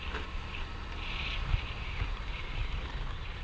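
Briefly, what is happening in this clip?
Wind rushing over the microphone of a camera on a moving scooter, with the scooter's engine and tyre noise underneath.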